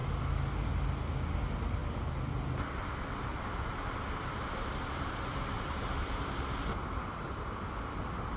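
Steady low rumble and hiss of wind on the microphone, with a faint low hum that fades about two and a half seconds in.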